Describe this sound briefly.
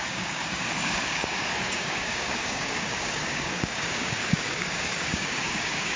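Shallow river rushing steadily over rocks and stones.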